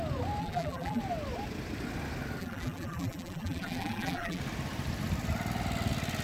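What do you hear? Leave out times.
A motorcade of cars and SUVs driving past with steady engine and tyre noise.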